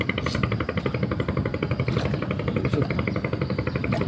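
An engine running steadily with a rapid, even beat.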